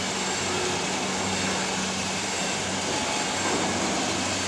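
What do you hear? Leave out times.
Electro-galvanized wire production line running, with its spool take-up winders turning and galvanized wire feeding through.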